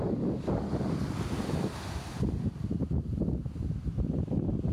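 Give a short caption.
Wind buffeting the phone's microphone in uneven gusts, over the hiss of ocean surf breaking on the beach.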